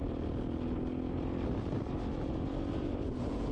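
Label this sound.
motorcycle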